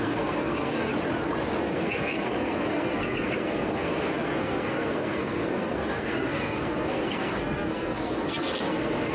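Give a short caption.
Steady low rumble of a large cargo ship under way across the harbour.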